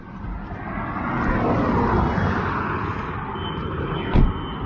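A vehicle passing on the highway, its road noise swelling to a peak about two seconds in and fading. A single sharp knock comes about four seconds in.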